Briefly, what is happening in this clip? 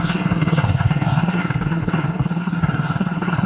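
Two-wheeler engine running steadily while riding along at an even speed, its hum holding one pitch throughout.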